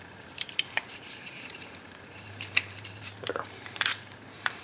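Screwdriver clicking and scraping against the metal parts of a Kwikset doorknob as it is twisted to release the spindle: a scatter of light, sharp metallic clicks spread unevenly over several seconds.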